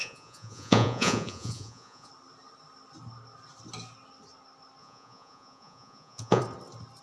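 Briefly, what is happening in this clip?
Stainless-steel kitchen utensils (bowls and a wide plate) knocking and clattering as they are handled and set down.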